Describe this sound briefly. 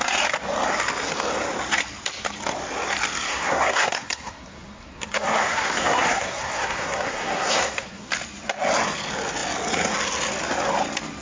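Skateboard wheels rolling over concrete ramps and bowls, with sharp clacks of the board striking the concrete now and then.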